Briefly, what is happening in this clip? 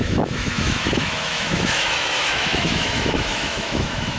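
Nissan Patrol's engine running under load as it climbs a steep sand dune: a steady distant drone, with wind gusting on the microphone.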